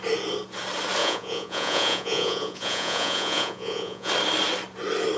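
A person blowing hard by mouth onto wet acrylic paint on a canvas, a run of short rushing puffs of breath about one a second. This is the blow-out stage of an acrylic pour, pushing the white paint out into wispy, smoky edges before the swipe.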